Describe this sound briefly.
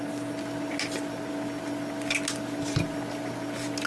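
Sharp plastic clicks as the Oral-B Vitality toothbrush housing is pressed and twisted back together and tools are handled on the table. There are about half a dozen clicks.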